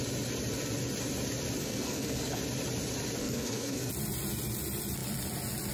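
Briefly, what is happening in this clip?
A steady rushing hiss.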